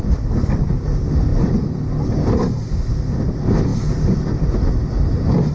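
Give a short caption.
Fast open boat running through choppy sea: heavy wind buffeting the microphone over the steady drone of the boat's engine.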